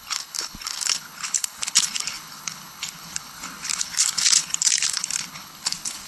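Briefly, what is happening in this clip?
Scraping and crackling as a stick rakes through campfire ashes and debris.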